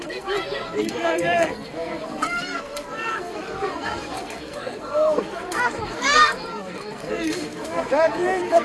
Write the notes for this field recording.
Dans le cadre du Carnaval de Dunkerque - Bourg de Mardyck (Département du Nord), Bande (défilée) de Mardyck, "Libérez les harengs !" - le défilée prend fin...